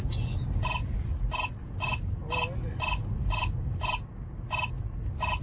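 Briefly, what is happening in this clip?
E-ACE G07 dash cam/radar detector sounding its alert.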